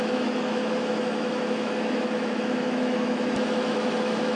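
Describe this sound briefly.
RAF Voyager tanker aircraft noise in three stretches: a steady hum with a held whine as it sits on the ramp.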